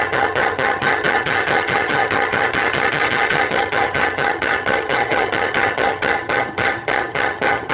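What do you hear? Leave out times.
Motor-driven mechanical power hammer striking red-hot steel held in tongs, forging a sickle blade.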